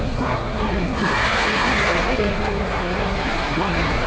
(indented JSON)
{
  "title": "Hualien Station, Taiwan - Station hall",
  "date": "2014-01-18 14:24:00",
  "description": "in the Station hall, Binaural recordings, Zoom H4n+ Soundman OKM II",
  "latitude": "23.99",
  "longitude": "121.60",
  "timezone": "Asia/Taipei"
}